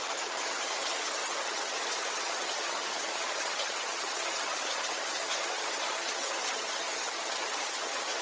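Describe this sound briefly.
Mild rain falling steadily on a roof and the ground, a dense patter of drops.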